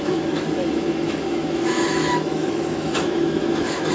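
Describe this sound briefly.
Bladesmith's forge furnace running at full power with a steady, even hum.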